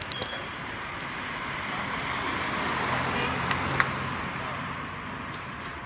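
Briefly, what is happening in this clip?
Street traffic: vehicles passing on the road.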